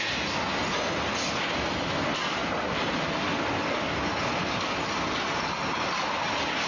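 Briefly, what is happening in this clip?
Heat shrink tunnel wrapping machine running, with boxes riding its roller conveyor: a loud, steady mechanical noise with a light rattle and a few clicks.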